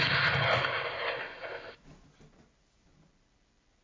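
A loud burst of rushing noise that lasts about two seconds and cuts off abruptly, leaving a faint tail.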